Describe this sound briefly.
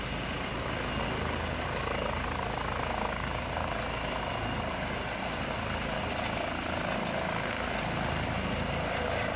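Air ambulance helicopter running loud and steady through lift-off from the helipad, with rotor noise from hover into a climb that passes overhead.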